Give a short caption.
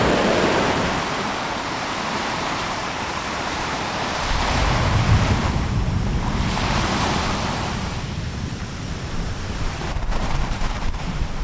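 Steady surf and wind noise on the microphone, swelling and fading, across the water from the erupting Anak Krakatau volcano.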